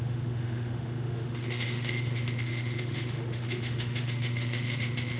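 A small dog toy being shaken over a puppy, making a quick jingling rattle that starts a bit over a second in and lasts about four seconds. A steady low hum runs underneath.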